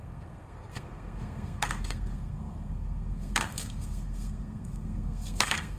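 Lightsaber blades clashing in a sparring exchange: three sharp clashes about two seconds apart, each with a short ring. A low steady hum comes in about a second in and runs under them.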